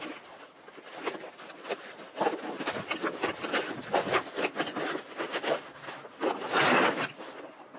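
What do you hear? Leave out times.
Nylon webbing and fabric of a MOLLE rucksack rustling and scraping as straps are worked loose and pouches pulled off, with many small clicks and taps.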